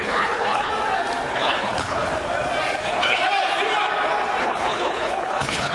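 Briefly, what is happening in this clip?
Indistinct shouts and chatter of players and onlookers echoing in a large indoor hall, with a few sharp thuds of a football being kicked.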